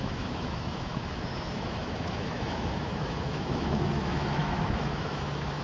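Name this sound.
stream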